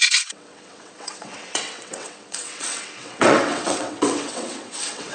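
Workshop handling noises as tools and a template sheet are moved about: two sharp clicks near the start, scattered light knocks and rustles, and a louder clatter about three and a half seconds in, over a faint steady hum.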